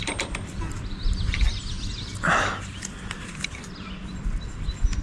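Small metal clicks and clinks of carabiner and pulley hardware being handled on a steel tower mast, with one louder short scrape about two seconds in. Underneath is a low, uneven rumble of breeze on the microphone.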